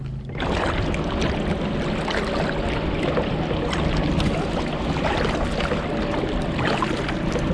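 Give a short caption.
Kayak paddling on calm water: paddle blades dipping and splashing, with drips and water lapping along the hull.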